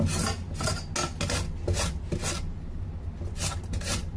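White radish (daikon) rubbed down the coarse side of a stainless steel flat grater in quick rasping strokes, about two or three a second, with a short pause about three seconds in.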